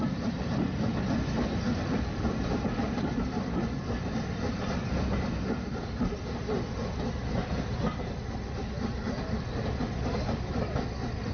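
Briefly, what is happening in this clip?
Metropolitan Railway E class No. 1 steam tank locomotive starting away with its train.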